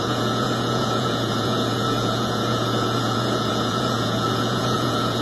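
Steady hiss with a low hum underneath and no distinct events: background room noise.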